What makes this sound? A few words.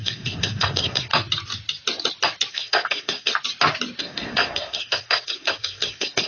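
stirring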